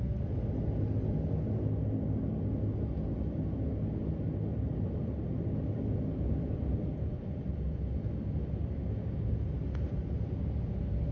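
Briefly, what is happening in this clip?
Turboprop engine and propeller noise of a de Havilland Canada Dash 8-100, heard inside the cabin while the aircraft taxis after landing.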